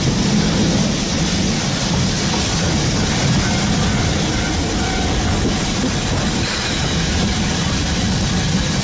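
A train running along the track: a steady low rumble with a hiss over it.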